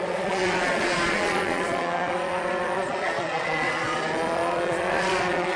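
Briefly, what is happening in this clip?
Several 125 cc two-stroke underbone racing motorcycles at full throttle. The engine pitch rises and falls back several times as the riders shift gears and go through corners.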